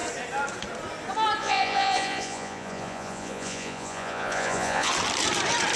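People's voices calling out in a gym, with one long, high call about two seconds in. Louder mixed shouting starts about five seconds in, with a few sharp knocks among it.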